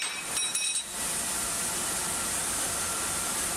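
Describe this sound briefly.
Loud, steady machinery noise with a few thin steady tones in it.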